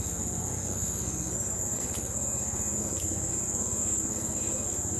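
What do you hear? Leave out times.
Insects trilling steadily in a high band over a low hum.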